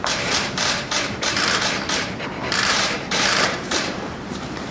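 A pen scratching across paper in a quick run of short strokes as a signature is written, tapering off near the end.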